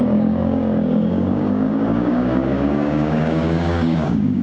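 TVS Apache RTR 160 4V's single-cylinder engine running through an aftermarket thick-barrel slip-on exhaust as the motorcycle approaches, its note rising slightly. It passes close by about four seconds in with a sharp drop in pitch.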